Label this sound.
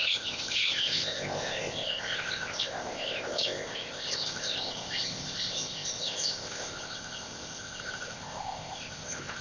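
bird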